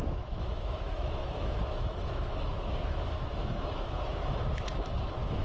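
Wind buffeting the microphone on a moving bicycle: a steady, deep rushing rumble, with a couple of faint ticks in the second half.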